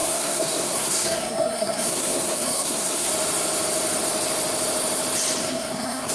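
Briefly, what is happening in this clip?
Four-shaft tape slitting machine running.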